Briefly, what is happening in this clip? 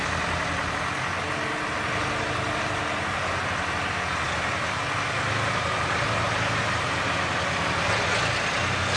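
Heavy machinery's diesel engine running steadily.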